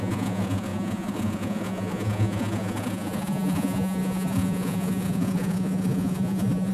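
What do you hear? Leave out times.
Heavy off-road truck engines running, a low steady drone that shifts slightly in pitch a few times.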